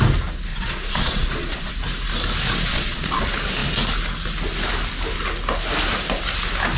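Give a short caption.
Small square hay bales thrown off a stack, landing on the barn floor with dull thuds; a few separate knocks come spread out.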